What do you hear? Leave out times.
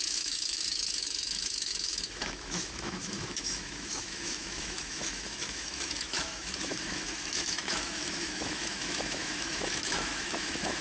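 Wind rushing over a bike-mounted camera's microphone, with tyre and road noise from a road bicycle riding at speed.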